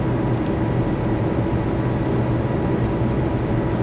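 Steady low electrical hum with a faint hiss, the background room tone of a quiet workbench, with a faint tick or two about half a second in.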